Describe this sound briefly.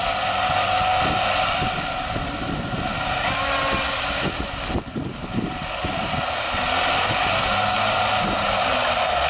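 Lada Niva's engine running hard as the 4x4 pushes through a flooded reed bog. Its note climbs slowly and it grows louder as it comes closer.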